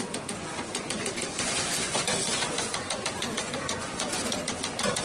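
Rapid, irregular clicking and clacking as small egg-shaped cakes are flicked out of a metal mould griddle with a hand tool and drop onto a steel tray, with a couple of louder clacks. A low steady hum runs underneath.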